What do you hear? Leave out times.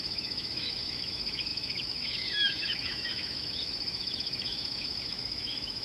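A steady high insect drone, like a cricket chorus, with birds calling over it now and then.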